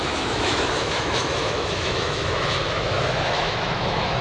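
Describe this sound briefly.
Boeing 737-800-series jet airliner on final approach with landing gear down.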